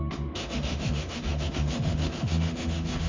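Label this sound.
hand scraper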